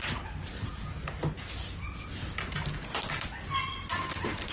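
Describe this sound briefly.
Hands pressing and smoothing a linoleum-faced plywood panel set into the recess of a round wooden tabletop: scattered faint taps and clicks.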